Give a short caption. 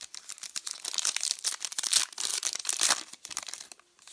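Plastic trading-card pack wrapper being torn open and crumpled by hand.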